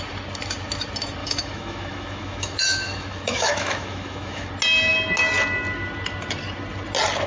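Cooked minced pork being scooped from a wok onto a ceramic plate: a spatula scraping the pan and clinking against the plate in a run of small clicks and scrapes. A louder clink about four and a half seconds in rings on for about a second.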